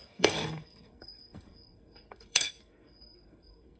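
A spoon clinking against a ceramic soup bowl as sour cream is spooned into borscht. There is a brief scraping noise about half a second in, and one sharp, ringing clink about two and a half seconds in.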